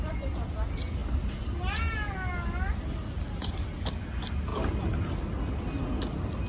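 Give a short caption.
Low steady rumble of an E235-1000 series electric train standing at a station platform.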